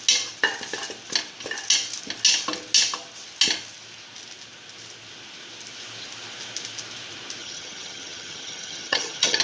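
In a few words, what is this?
stirring pot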